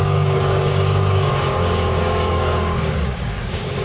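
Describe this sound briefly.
Boat motor running steadily under way, its pitch wavering a little.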